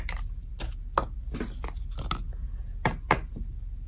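Small taps, clicks and scrapes of plastic toy figures and a folded paper prop being handled and set down on a wooden table, scattered irregularly, with the sharpest taps just after the start and about three seconds in.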